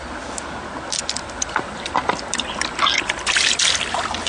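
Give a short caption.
Hands working freshwater mussel shells and pearls: scattered sharp clicks and knocks, with short bursts of splashing water.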